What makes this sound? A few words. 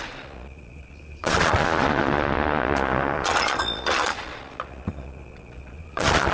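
rifle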